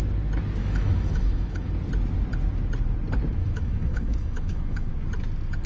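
Car driving on a wet road heard from inside the cabin: a steady low road and engine rumble, with a regular light ticking about three times a second.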